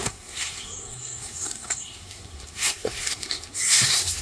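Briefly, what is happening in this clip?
Gloved hand scraping and crumbling loose clay soil and rock chips while digging out quartz crystals: irregular rustles, swishes and small clicks.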